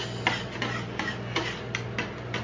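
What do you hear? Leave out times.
Steel spatulas scraping and chopping frozen 7UP ice cream mixture on a cold steel rolled-ice-cream plate: quick, rasping strokes that come thick and fast.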